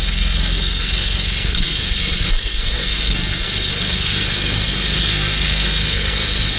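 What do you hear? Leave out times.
BSA C15 Star 250's single-cylinder four-stroke engine running steadily at low road speed.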